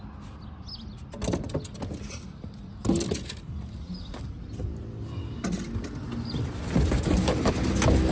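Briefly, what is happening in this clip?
A road vehicle passing.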